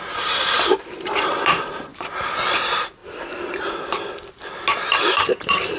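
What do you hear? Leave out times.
Wooden spoon scraping and clinking against a ceramic bowl while stirring rice soaked in soybean-paste stew, with repeated sharp clicks between stretches of wet scraping.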